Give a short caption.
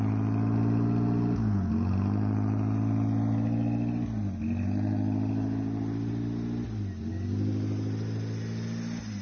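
BMW engine idling just after a cold start.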